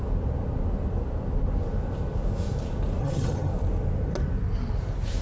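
Steady low drone of a ship's engine and machinery heard inside its accommodation, with faint steady hum tones. Over it, a phone is handled: brief rustles and one sharp click about four seconds in.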